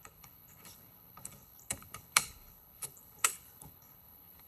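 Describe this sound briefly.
Irregular sharp plastic clicks and snaps.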